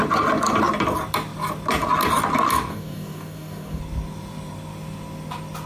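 Metal spoon stirring Turkish coffee in a small brass cezve: rapid scraping and clinking against the pot's inside, with a few sharper clinks, stopping about two and a half seconds in.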